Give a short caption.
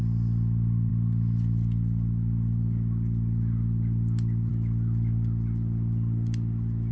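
A loud, steady low mechanical hum, unchanging in pitch, from a motor or engine running nearby, with a few faint small clicks.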